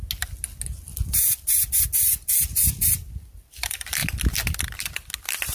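Aerosol can of white spray lacquer being shaken by hand, the mixing ball rattling in quick strokes, in two bouts with a short pause about halfway, to mix the paint before spraying.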